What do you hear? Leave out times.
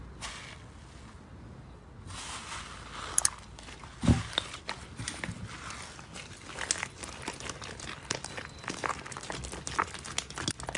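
Hands pressing and kneading fluffy green slime with letter beads mixed in, giving a dense run of soft crackling and crunching.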